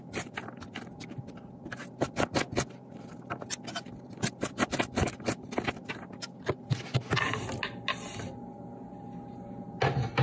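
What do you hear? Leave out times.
Kitchen knife slicing through a sweet potato on a wooden cutting board: irregular taps of the blade on the board with scraping strokes between them. A faint steady hum runs underneath.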